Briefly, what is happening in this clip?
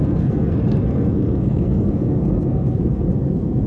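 Airliner cabin noise while rolling on the runway.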